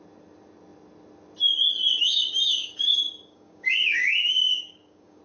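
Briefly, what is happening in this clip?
African grey parrot whistling and calling in short bursts.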